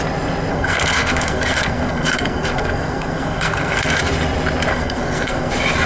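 Crinkling and rustling of a fast-food wrapper with chewing, in short bursts about half a second in, around three and a half seconds in with a sharp click, and again near the end, over a steady low hum inside the car.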